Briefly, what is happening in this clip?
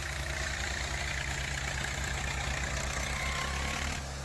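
Diesel farm tractor engines running hard at a steady pitch while pulling heavy weighted loads, with crowd voices over them.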